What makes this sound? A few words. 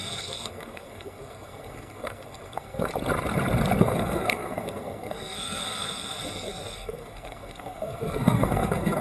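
scuba regulator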